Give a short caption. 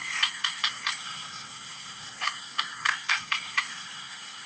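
Common moorhen calls played as a lure call: short, sharp clucking notes, some in quick ticking runs, others single louder calls, at irregular intervals over a faint steady hiss.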